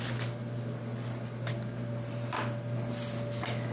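Light clicks and taps of silver bullion coins in clear plastic sleeves being handled and set down on a wooden table, a few scattered taps that come closer together near the end, over a steady low hum.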